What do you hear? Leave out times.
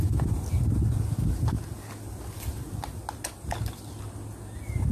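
Grass and leaves rustling and crackling against a moving handheld camera.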